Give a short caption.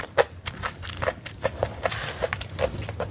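Close-miked eating of yukgaejang cup noodles.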